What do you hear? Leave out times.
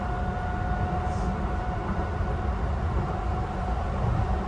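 Docklands Light Railway train running along the track, heard from inside the carriage: a steady low rumble of wheels on rail with a faint steady whine over it.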